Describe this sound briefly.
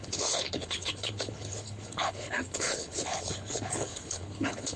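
Close-up eating sounds of cooked snails being sucked from their shells: many short sucking slurps, lip smacks and clicks of shells.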